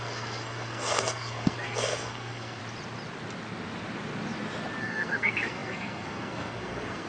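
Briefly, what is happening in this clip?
Eating ramen from a metal pot: short noisy slurps of noodles and broth and a few sharp clicks of chopsticks against the pot, over the steady rush of a river.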